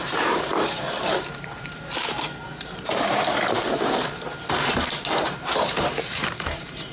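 Close-up chewing and crunching of fried food, with scattered clicks and rustles of handling. A toddler makes faint sounds in the background.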